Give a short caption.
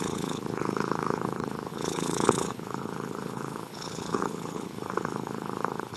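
Domestic cat purring steadily, swelling and easing in a slow, regular breathing rhythm.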